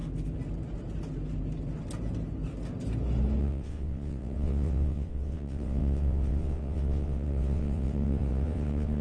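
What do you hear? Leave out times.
Low, continuous rumble of slow city traffic and vehicle engines.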